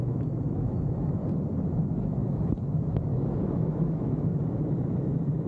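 A helicopter hovering low overhead: a steady, unbroken rotor and engine noise.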